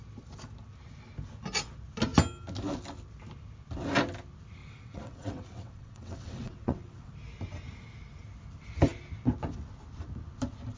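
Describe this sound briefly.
Kitchen knife chopping on a cutting board.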